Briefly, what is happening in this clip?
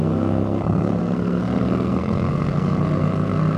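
Motorcycle engine under way, its note rising steadily as the bike accelerates through a gear.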